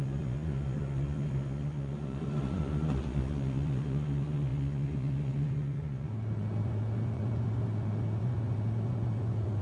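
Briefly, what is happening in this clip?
A turboprop airliner's engine and propeller heard from inside the cabin, droning steadily with a low hum.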